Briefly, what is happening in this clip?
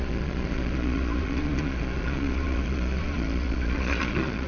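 Demolition excavator's diesel engine running steadily at a distance, a low hum with a couple of held tones.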